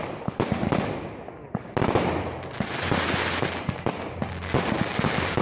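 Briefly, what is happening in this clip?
Aerial fireworks bursting in quick succession.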